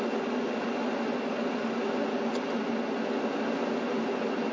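Steady cockpit noise of an MD-82 airliner on final approach with landing gear and flaps down: an even rush of airflow and engine sound with no change in pitch.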